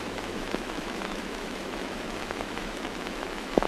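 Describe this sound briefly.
Printing press gears turning.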